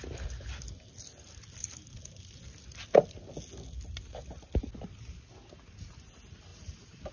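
Handling noise from tying a plucked duck and setting it on a bamboo spit: faint rustling and a few soft knocks, two sharper ones about two and a half and four and a half seconds in, over a low rumble.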